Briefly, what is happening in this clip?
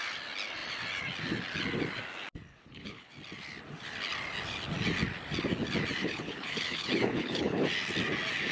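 A large gull colony calling, a dense, continuous chorus of many overlapping squealing cries, with wind buffeting the microphone in uneven low gusts.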